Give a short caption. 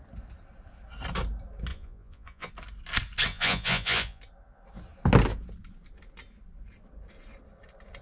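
Irregular clicks, knocks and clatter of metal chainsaw-engine parts and hand tools being handled on a workbench during a teardown.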